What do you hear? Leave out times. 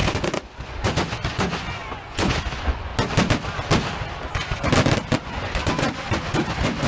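Fireworks display.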